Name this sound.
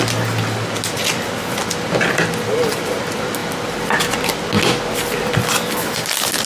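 card pack wrapper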